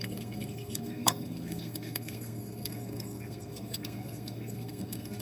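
A metal hand tool working the fasteners on the rear cover of a car alternator being taken apart: light metallic ticks and clinks, with one sharp click about a second in, over a steady low hum.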